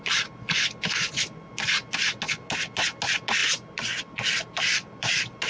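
A foam sponge rubbed quickly back and forth over paper and layered tissue, working in paint in short strokes, about three a second.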